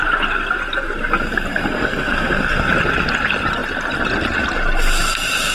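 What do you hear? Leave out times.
Scuba regulator breathing heard underwater through a camera housing.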